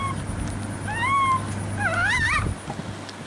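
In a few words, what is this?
monkey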